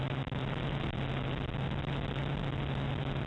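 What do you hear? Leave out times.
Racing motorcycle engine heard onboard at high revs, its pitch climbing through each gear and dropping sharply at every gear change, about five shifts.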